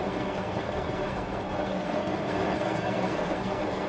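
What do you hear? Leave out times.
Steady rain: a continuous, even hiss of falling rain with a faint steady hum underneath.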